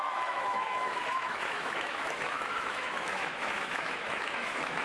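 Group of people applauding, steady dense clapping, with a voice calling out over it during the first second or so.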